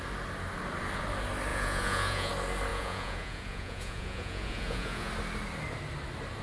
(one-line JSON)
{"title": "Zhonghua Rd., Xindian District, New Taipei City - Traffic Noise", "date": "2012-06-28 15:05:00", "description": "Sitting on the roadside, Traffic Noise, Zoom H4n+ Soundman OKM II", "latitude": "24.97", "longitude": "121.54", "altitude": "29", "timezone": "Asia/Taipei"}